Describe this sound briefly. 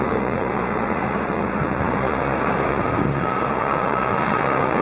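Jet engines of a Qantas Airbus A380 (four Rolls-Royce Trent 900s) on final approach, passing low with landing gear down. It is a steady loud rumble.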